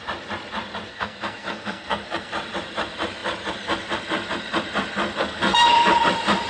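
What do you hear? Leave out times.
Southern Railway Q class 0-6-0 steam locomotive No. 30541 working towards the listener, its exhaust beats coming steadily and growing louder as it nears, over a hiss of steam.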